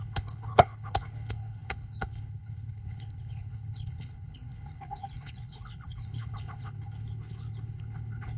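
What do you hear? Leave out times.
Chickens clucking, over a low steady hum.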